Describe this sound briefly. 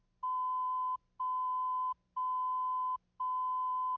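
Countdown leader beeps.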